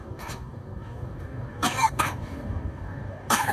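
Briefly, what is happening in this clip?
A person coughing.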